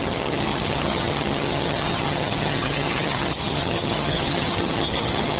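Steady rushing background noise in a badminton hall, with a sharp racket hit on a shuttlecock about three seconds in and a couple of fainter clicks around it.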